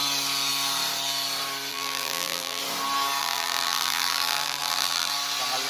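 Electric angle grinder running steadily with an improvised flap disc, sanding weld heat-tint off stainless steel round tube: an even motor whine over the hiss of abrasive on metal.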